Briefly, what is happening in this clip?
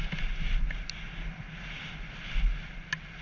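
Downhill mountain bike ridden fast: wind rushing over a helmet-mounted camera and tyres rolling over dirt and gravel, with scattered knocks and rattles from the bike over bumps.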